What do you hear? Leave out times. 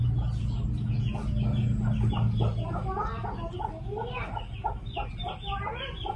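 Chickens clucking and chicks peeping, many short calls in quick succession.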